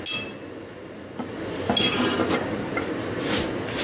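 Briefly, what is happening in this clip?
Kitchen handling sounds: a metal spoon clinking and scraping against a brass cup and a steel plate.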